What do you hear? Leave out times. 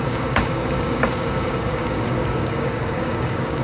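Chopped garlic, onion and carrot sizzling in oil in an electric griddle pan, over a steady hum.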